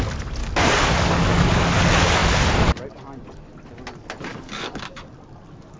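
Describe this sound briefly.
Splashing from a cobia thrashing in a landing net at the boat's side, with wind on the microphone and a steady low engine hum.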